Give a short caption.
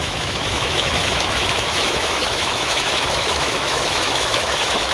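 Water rushing and splashing steadily down a narrow channel.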